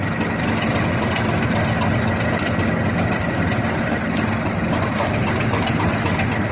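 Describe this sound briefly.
Class 73 electro-diesel locomotive idling with a steady low running hum and a thin high whine.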